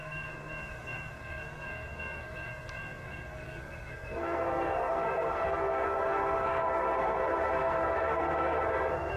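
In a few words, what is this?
train horn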